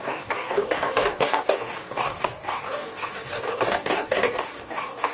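Wire balloon whisk beating a thin mixture of egg yolks, sugar and milk in a stainless steel bowl: fast, uneven rattling and clinking of the wires against the metal sides.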